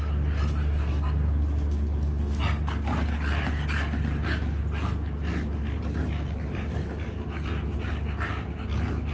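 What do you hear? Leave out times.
American Bully dogs panting hard, with scuffling as two of them play-wrestle. A steady low hum runs underneath.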